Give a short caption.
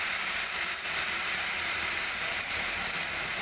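Hadga (agati) flower bhaji sizzling steadily in oil in a steel kadhai, as a perforated metal spatula stirs it. The spatula scrapes and clinks against the pan a few times.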